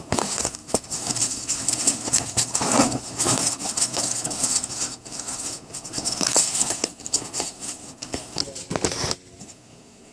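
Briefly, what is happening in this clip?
Bursts of rustling and crinkling with scattered clicks, stopping and starting, over a faint steady hum.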